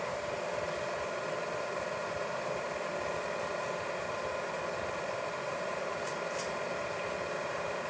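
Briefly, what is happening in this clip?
Eumig-built Porst Sound BSP 10 Super 8 projector running.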